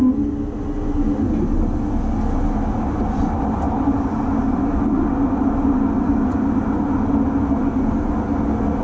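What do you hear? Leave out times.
Cabin noise inside a JR East E257 series electric train running along the line: a steady rumble of the wheels on the rails and the running gear.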